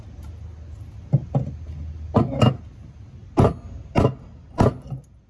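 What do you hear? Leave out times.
Hammer blows on a small anvil, knocking brittle slag off a cast-iron casting.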